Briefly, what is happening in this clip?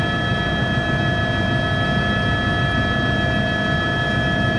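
Steady drone of a news helicopter's engine and rotors: a low rumble with several constant whining tones held over it, unchanging throughout.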